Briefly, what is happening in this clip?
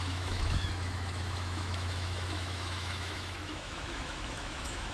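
Steady trickle and rush of running water from a garden pond's water feature.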